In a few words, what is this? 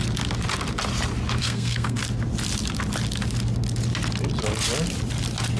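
paper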